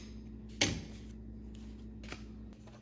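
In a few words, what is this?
hand tool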